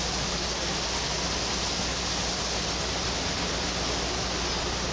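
Steady hiss with a low hum beneath it and no speech: the background noise of a video-call recording during a pause in the conversation.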